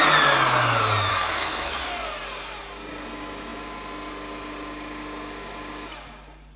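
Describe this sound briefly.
Electric household meat grinder with a sausage-stuffing tube winding down.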